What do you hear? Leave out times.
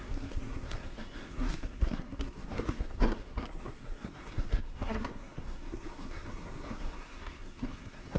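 Mountain bike ridden over a rocky trail: irregular knocks and rattles from the tyres, chain and frame hitting rocks, over a steady low rush of wind on the microphone.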